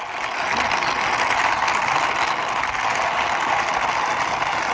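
Plastic toy racing car pushed by hand across rough stone, its wheels and works giving a steady, dense rattle.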